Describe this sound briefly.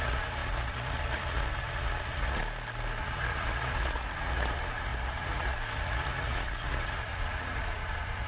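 Racing kart engine running hard, heard from on board the kart.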